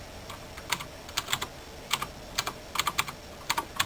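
Typing on a computer keyboard: irregular runs of quick key clicks with short pauses between them.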